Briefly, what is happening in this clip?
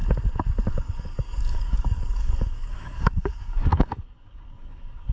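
Mountain bike ridden fast along a dirt trail: the bike rattles and knocks over bumps and roots, with a steady rumble of wind on the microphone. It eases off briefly a couple of times.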